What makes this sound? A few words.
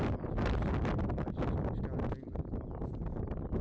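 wind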